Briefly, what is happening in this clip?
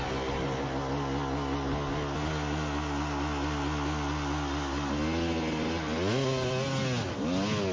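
Enduro dirt bike engine running hard, its pitch rising and falling again and again as the throttle is opened and closed, with a few stretches of steadier running in between.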